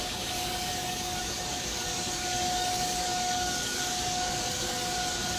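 Distant outdoor warning siren holding one steady tone, with wind rumbling on the microphone and a shrill haze of cicadas.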